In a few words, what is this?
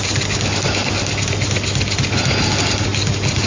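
screwdriver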